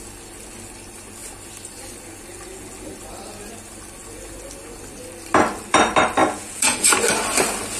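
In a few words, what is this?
spoon and pot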